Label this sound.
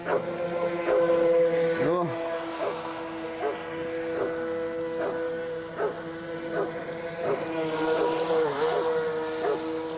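dog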